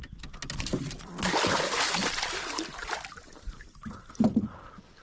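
Water splashing and sloshing, heaviest for a couple of seconds, followed by two loud thumps near the end.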